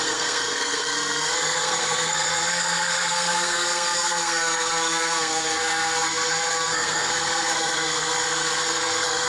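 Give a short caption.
Whine of a small electric RC aircraft's motor and propeller, picked up by its onboard camera.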